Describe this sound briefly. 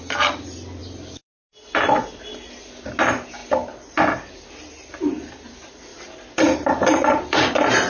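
Knife and hand peeler scraping the rind off pieces of squash against a wooden cutting board: irregular short scrapes and knocks separated by brief pauses.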